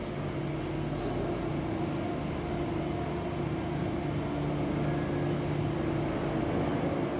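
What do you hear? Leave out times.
Steady machine hum of an idling CNC machining center, with a low drone and its overtone that waver slightly, and a faint high whine.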